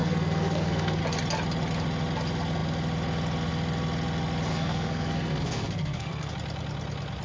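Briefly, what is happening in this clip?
Yanmar SV08-1 micro excavator's small diesel engine running steadily while the machine slews and works its arm and bucket, with a few light clicks.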